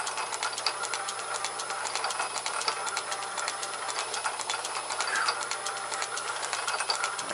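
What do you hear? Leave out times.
South Bend metal lathe running steadily, its headstock spindle turning a tapered lap that is lapping the Morse taper #3 (MT3) headstock bore, with a steady hum and rapid even mechanical ticking throughout.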